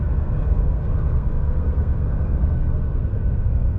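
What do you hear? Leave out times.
Volvo semi-truck on the move.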